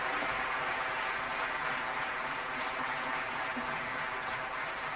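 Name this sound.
audience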